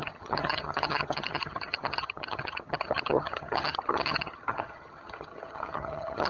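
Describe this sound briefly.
Mountain bike riding down a rough trail: steady tyre noise with frequent rattles and clicks from the bike as it goes over bumps.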